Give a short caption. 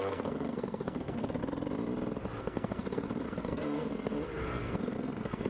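A 2001 Honda CR250's two-stroke single-cylinder engine, fitted with a Steahly 10 oz flywheel weight, revving up and down over and over as the dirt bike is ridden along a wooded single-track trail, heard from a helmet camera. A few knocks and rattles come through from the bike over the rough ground.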